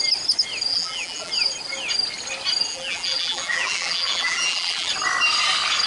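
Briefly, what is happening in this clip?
Bushveld ambience.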